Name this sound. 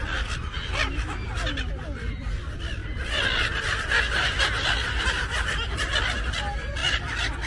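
gull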